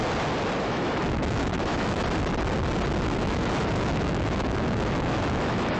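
Thunderstorm wind and rain hitting the nest camera's microphone: a steady, loud rush with no break.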